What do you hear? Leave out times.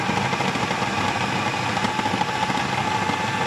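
Kenwood food processor motor running steadily at speed, blending chicken breast, toast and spices into a paste.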